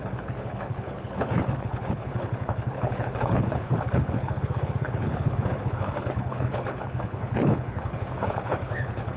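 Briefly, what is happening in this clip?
Motorcycle engine running steadily at low speed while riding over loose gravel, with a few sharp knocks from the bike jolting over stones.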